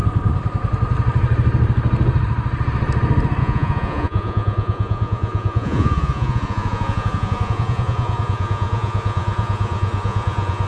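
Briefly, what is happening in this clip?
Royal Enfield motorcycle engine running steadily while being ridden.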